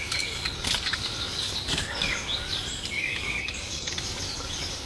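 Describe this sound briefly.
Woodland birdsong: several small birds chirping and trilling.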